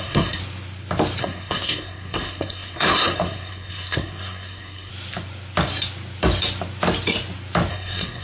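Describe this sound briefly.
Meat cleaver chopping raw chicken liver on a wooden chopping board.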